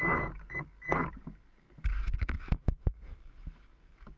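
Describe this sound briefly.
RC speedboat's motor whining with a wavering pitch.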